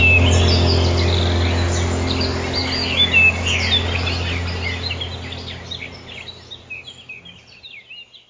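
A background soundtrack of a steady low drone with birds chirping over it, fading out to silence near the end.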